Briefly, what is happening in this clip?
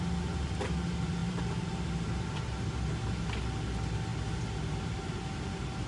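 Cabin noise of a Boeing 777-200 taxiing: a steady low rumble from the engines at taxi power.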